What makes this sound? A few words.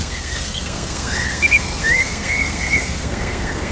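bird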